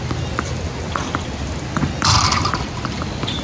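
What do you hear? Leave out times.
Tennis ball practice off a ball machine.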